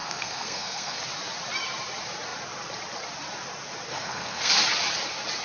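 Outdoor ambience: a steady hiss with a thin, high, unbroken tone above it, a few faint clicks, and a brief rustling burst about five seconds in.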